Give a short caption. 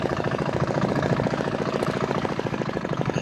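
Boat engine running steadily, with a rapid, even chugging beat.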